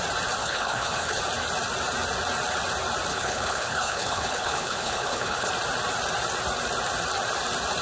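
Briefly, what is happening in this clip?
Chicken pieces sizzling steadily in a skillet as their juices cook out. An even, unbroken hiss.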